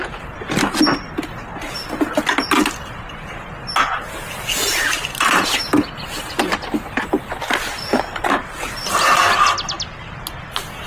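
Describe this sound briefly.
Irregular clicks, knocks and rustling of objects being handled, with short high bird chirps now and then.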